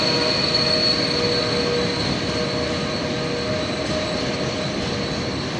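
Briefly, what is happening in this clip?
Freight train of rail tank wagons rolling past on the tracks.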